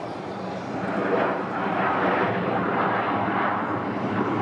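Jet airliner's engines running as it rolls along the runway after landing, a steady roar that grows louder about a second in.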